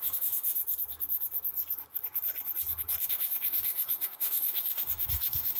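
Waterproof silicon carbide abrasive paper rubbed quickly back and forth over the glossy heat-transfer photo print on a ceramic mug: rapid scratchy strokes, several a second, with a brief pause about one and a half seconds in. The print is being sanded off the glaze.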